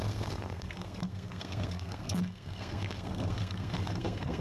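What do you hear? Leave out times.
Wind buffeting the microphone during a mountain bike ride.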